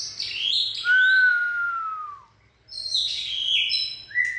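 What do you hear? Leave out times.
Male white-rumped shama singing in a cage: a varied run of clear whistled phrases, up-and-down slurs and rapid trills, mixed with sharp clicks and short pauses. The bird is in full breeding condition ('on fire'), the state in which shamas sing hardest.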